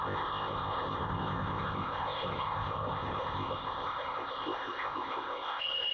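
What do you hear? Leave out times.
Floodwater rushing and churning along a street: a loud, steady rush of water with a thin high tone running over it.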